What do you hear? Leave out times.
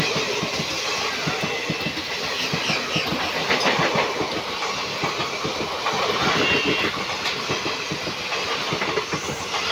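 Indian Railways passenger coaches passing close alongside, their wheels clattering rapidly over the rail joints over a steady rushing noise.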